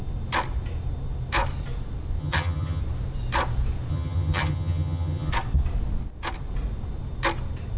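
Clock ticking, one sharp tick about every second, over a steady low hum.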